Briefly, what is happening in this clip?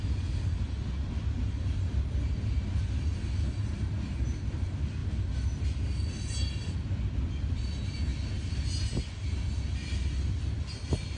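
CSX coal hopper train rolling past with a steady low rumble.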